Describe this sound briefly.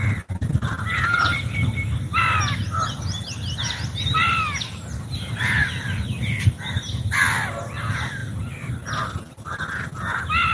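Crows cawing over and over, short harsh calls repeating throughout, sometimes overlapping, with a faint low rumble in the background.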